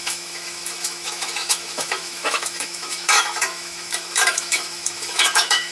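Small metallic clicks and clinks of pliers working split pins into the thin sheet-metal end panel of a bandsaw stand, irregular throughout and loudest in a quick cluster near the end.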